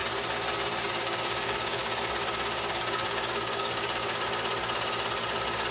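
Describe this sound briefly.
Home-movie film projector running with a steady, even mechanical clatter as the film feeds through.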